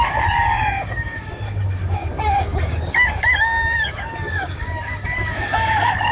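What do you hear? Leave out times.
Many caged gamefowl roosters crowing over one another, one call after another through the whole stretch, with clucking mixed in.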